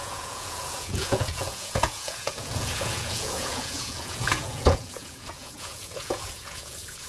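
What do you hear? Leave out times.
Tap water running into a stainless steel colander while hijiki seaweed is rubbed and rinsed in it by hand.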